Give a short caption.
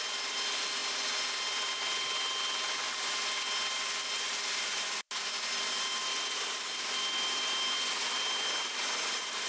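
Helicycle's Solar T62 turbine engine and rotor running steadily, heard from the cockpit as a loud hiss with several steady high whining tones.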